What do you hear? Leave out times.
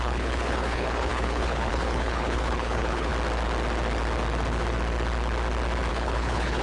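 Paramotor engine and propeller running steadily in flight, a constant loud drone with a deep hum underneath.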